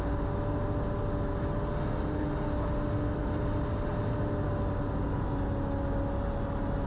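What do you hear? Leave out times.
Sherp amphibious ATV's diesel engine running steadily while the vehicle drives, heard from on board: a constant low rumble with a steady whine over it.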